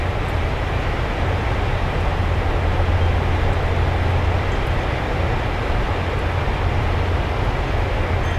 Columbia Gorge train and wind noise
a windy day in the gorge makes the passing trains blend in
Skamania, Washington, United States of America